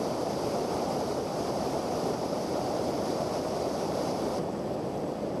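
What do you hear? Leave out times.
Creek whitewater rushing steadily, with water pouring over a rock ledge and churning through a rapid.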